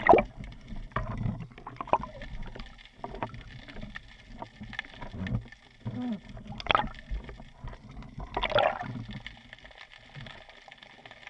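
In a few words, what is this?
water splashing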